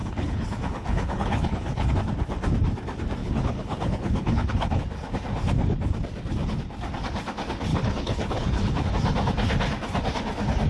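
BR Standard Class 4 steam locomotive 76084 working hard and picking up speed: rapid exhaust beats heard from the train behind it, over the rumble and clatter of the carriages on the track.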